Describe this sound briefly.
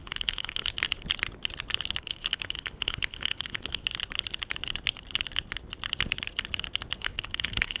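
Typing on a Bakeneko 60% mechanical keyboard with stock Durock Light Tactile switches, a polycarbonate plate and ABS keycaps. A few separate keystrokes come first.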